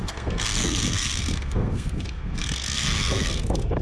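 Conventional fishing reel under the load of a hooked kingfish, giving two ratcheting buzzes of just over a second each with a short gap between them, over a low wind rumble.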